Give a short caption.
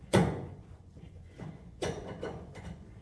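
Metal knocks and clunks as the fuel filler neck is worked into its opening in the car's sheet-metal quarter panel.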